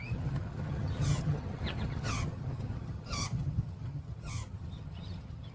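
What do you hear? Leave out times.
Wild birds chirping and twittering, with many short high calls throughout.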